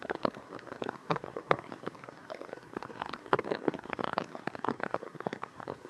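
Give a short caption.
Steady rain falling, with many individual drops striking close by as sharp ticks.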